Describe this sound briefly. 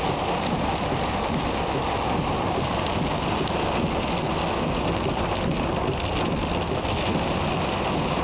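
Heavy rain mixed with small hail pelting the car's roof and windows, heard from inside the car as a steady, dense patter of impacts.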